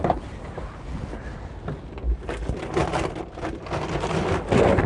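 Knocks and clatter as a cockpit seat locker on a sailboat is opened and rummaged through, over gusty wind rumbling on the microphone. The clatter is loudest near the end.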